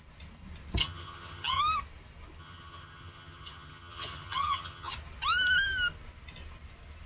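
Newborn kitten mewing three times: short, high-pitched cries that rise in pitch, the last one the longest. A faint knock sounds about a second in.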